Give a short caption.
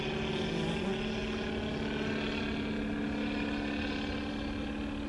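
Multirotor drone hovering.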